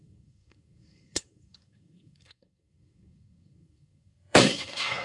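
One gunshot from an AR-15 pistol near the end, loud and sharp with a long echo trailing after it, fired as a test while its adjustable gas block is being tuned. About one and a half seconds in there is a single sharp click, with a few faint ticks around it.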